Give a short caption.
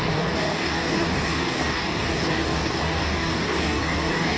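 Boeing 787-9's Rolls-Royce Trent 1000 turbofans at taxi idle, a steady jet rush with a low hum as the airliner rolls slowly toward the gate.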